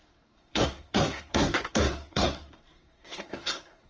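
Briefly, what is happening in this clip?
Hammer blows on a leather hole punch driving through leather over a piece of metal.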